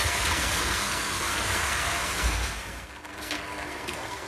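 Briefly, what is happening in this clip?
Lionel O gauge toy trains running on a tinplate layout, a steady rumble of metal wheels on three-rail track.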